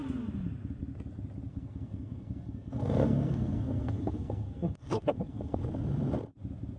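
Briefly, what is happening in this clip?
Motorcycle engines idling.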